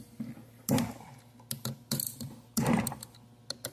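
Hand ratchet wrench clicking in short bursts as it is swung back and forth, loosening the mounting screws on a pressure-washer pump.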